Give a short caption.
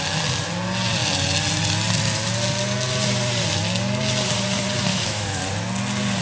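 Fishing reel being cranked.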